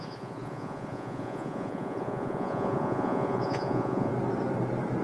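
Distant jet airliner on approach, the rumble of its engines slowly growing louder. A small bird chirps briefly twice.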